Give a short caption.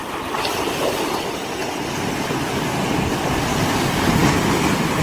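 Ocean surf at high tide surging in and breaking among large shoreline rocks, a continuous hiss and wash of churning foam.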